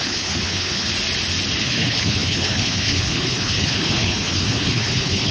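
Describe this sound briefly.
Ghewar batter frying in hot ghee in a hexagonal mould, with a steady, dense sizzling and crackling and a low rumble underneath.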